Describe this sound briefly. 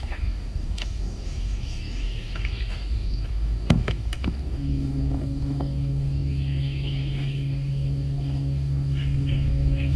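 Open-air ambience from a bass boat on a lake: a steady low rumble.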